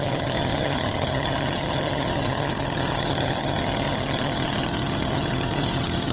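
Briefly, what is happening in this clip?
Small 43cc two-stroke cultivator engine running steadily.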